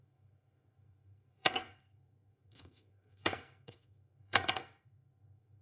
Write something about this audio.
drop pencil on table
drawing, drop, pen, pencil, scribble